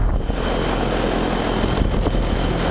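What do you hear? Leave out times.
Trane XB13 central air conditioner's outdoor condensing unit running, with its three-blade condenser fan turning: a steady whir with a constant high tone over a low hum. A few stretches of heavier low rumble come and go.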